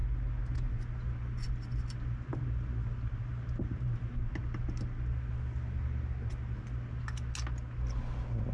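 Small metal parts of a Shimano Stella spinning reel clicking and tapping as they are handled and taken apart with fine tools, in irregular light clicks with a louder few about two-thirds through. A steady low hum runs underneath.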